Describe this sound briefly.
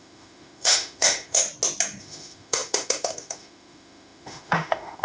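Knife tapping an eggshell to crack it.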